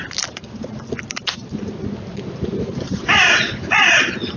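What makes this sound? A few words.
birds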